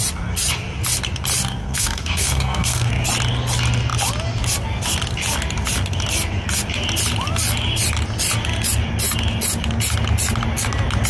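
Aerosol can of primer spraying in quick short bursts, about three hisses a second, as a second, heavier coat goes onto a sanded car body repair. A steady low rumble runs underneath.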